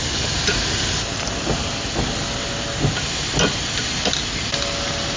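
Marinated beef short ribs sizzling steadily on a hot charcoal grill grate, with a few sharp clicks of metal tongs. The loud sizzle is the sign that the grill is hot enough.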